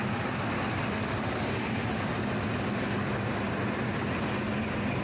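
Heavy trailer trucks' diesel engines running with a steady low drone, over the hiss of road traffic on a wet street.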